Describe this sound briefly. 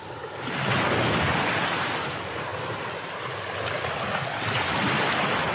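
Ocean surf.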